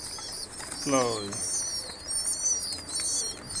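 Birds chirping in high, twittering calls throughout. About a second in comes one short pitched call that falls steeply.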